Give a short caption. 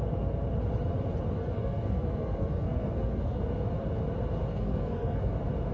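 Steady engine drone and road noise inside a vehicle cruising on a snowy highway, with a hum that wavers slowly up and down in pitch.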